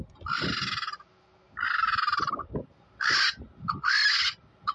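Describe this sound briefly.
Vulture calling.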